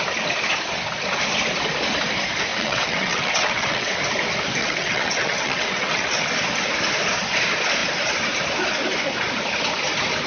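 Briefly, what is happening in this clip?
Hail and heavy rain pelting the asphalt and parked cars, a loud, steady, dense patter of many small impacts.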